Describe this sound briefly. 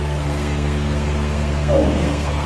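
A man's strained grunts as he curls a heavy dumbbell.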